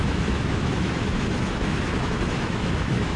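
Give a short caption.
Steady wind rush buffeting the microphone while riding a Vespa scooter at road speed, mixed with the scooter's running and tyre noise. Loud and unbroken throughout.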